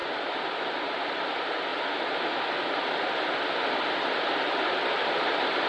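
Steady, even rushing noise that grows slightly louder, with a faint steady tone running underneath.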